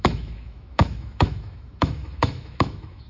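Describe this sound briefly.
A bare tree branch struck against a stretched painted canvas, about eleven sharp slaps.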